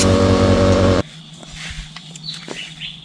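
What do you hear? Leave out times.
Air compressor running steadily while a tyre is pumped up.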